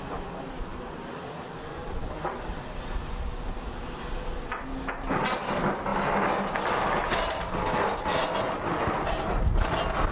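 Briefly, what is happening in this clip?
LiuGong 942F hydraulic excavator running as it digs, its bucket scraping and knocking through broken rock.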